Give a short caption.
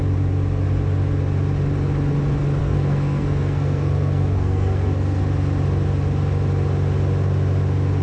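Jabiru aircraft engine, an air-cooled six-cylinder of about 120 hp, running steadily with the propeller turning, heard as an even drone that does not change in pitch.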